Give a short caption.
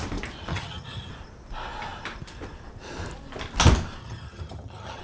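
Soft knocks and rustles in a quiet room.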